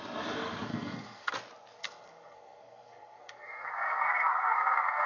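Receiver audio from a Drake R-4C shortwave receiver comes up about three and a half seconds in as its gain is turned up: a steady hiss of band noise, cut to the narrow band of its SSB filter. Before that there is camera handling and a couple of sharp clicks.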